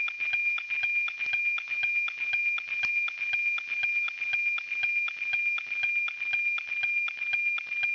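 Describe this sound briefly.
NOAA 19 weather satellite's APT image signal received on a software-defined radio.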